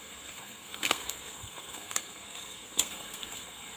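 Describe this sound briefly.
A steady high-pitched insect drone, with about eight sharp snaps and clicks scattered irregularly through it, like dry twigs and leaf litter cracking underfoot.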